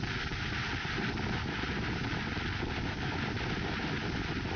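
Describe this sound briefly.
Motorboat under way at speed: a loud, steady rush of wind on the microphone and water past the hull, with the engine's hum faintly underneath.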